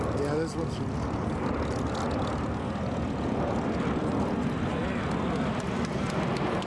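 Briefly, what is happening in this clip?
A Boeing C-17 Globemaster III's four turbofan jet engines as the transport passes low overhead: loud, steady jet noise.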